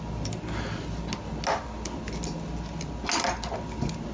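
A few sharp, small metallic clicks and clinks as watchmaking tools and a metal movement holder with a watch movement are handled, the loudest a quick cluster about three seconds in.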